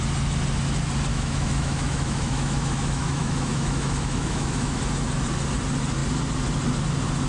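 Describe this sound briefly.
Robinson R44 helicopter in flight, heard from inside the cabin. Its six-cylinder Lycoming piston engine and rotors make a loud, steady drone with a strong low hum under a rushing hiss.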